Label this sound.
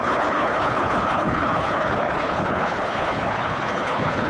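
diesel train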